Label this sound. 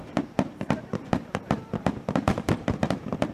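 fireworks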